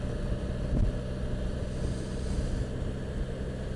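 Can-Am Spyder RT three-wheeler's Rotax 1330 ACE inline-three engine running at a steady cruise, under wind and road noise. A brief thump about a second in.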